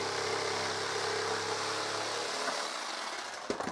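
Electric jigsaw cutting through an MDF board, running with a steady hum and hiss, then stopping about two and a half seconds in. A few short knocks follow near the end.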